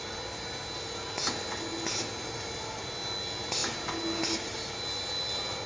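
Automatic bottle-filling machine running: a steady mechanical hum with a faint high whine, broken every second or two by short hisses and clicks.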